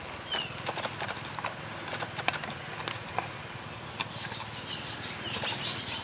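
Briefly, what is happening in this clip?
Eld's deer grazing: soft, irregular clicks and ticks as grass is cropped.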